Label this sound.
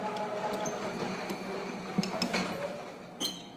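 golf cart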